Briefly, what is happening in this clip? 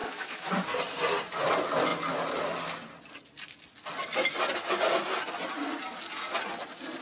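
Pressure washer jet spraying water over the bare, rusted steel body shell of a 1965 VW Beetle.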